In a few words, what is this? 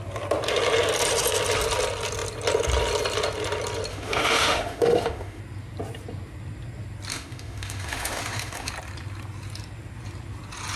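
peanuts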